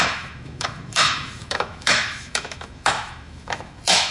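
Plastic air box lid clips on a Yamaha Drive 2 golf cart snapping shut one after another as the air filter lid is pressed down. Five sharp snaps about a second apart, each with a short ringing tail, and lighter clicks between them.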